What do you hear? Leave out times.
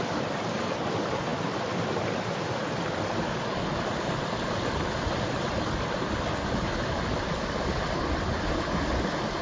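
Mountain stream rushing over granite bedrock in small cascades, a steady unbroken rush of water.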